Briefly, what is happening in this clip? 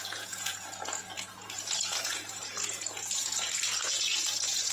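Paneer kofta balls deep-frying in hot oil in a kadai: a steady sizzling, bubbling crackle of the oil around them, with a faint low hum underneath.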